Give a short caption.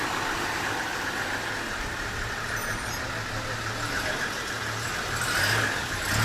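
Engines of Toyota Land Cruiser pickups running at low speed as the vehicles roll past one after another.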